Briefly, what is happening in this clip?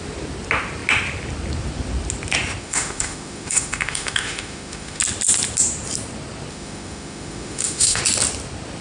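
Hard plastic cube-shaped slime containers being handled: irregular sharp clicks and taps, some in quick clusters, as a snap-on lid is pried open and the containers are knocked and set down.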